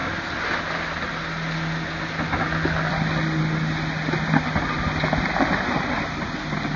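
Jeep Wrangler Unlimited's engine running steadily at low revs as it crawls down a rocky slope, with scattered knocks and crunches of tyres on rock in the middle of the stretch.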